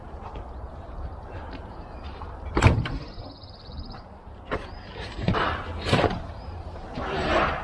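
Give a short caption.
Metal compartment doors on a pickup's utility service body being opened and shut, with sharp latch clacks and knocks.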